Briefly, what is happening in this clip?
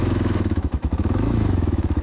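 Motorcycle engine running close by, revved up briefly a few times.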